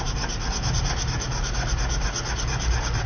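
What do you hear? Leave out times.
Sharpie permanent marker rubbing and scratching across a paper colouring page as small areas are filled in, coming and going in spells.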